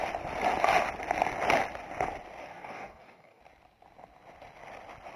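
Rustling of leafy branches and forest undergrowth being pushed aside by hand and brushed through, with a few louder swishes in the first three seconds, then fainter.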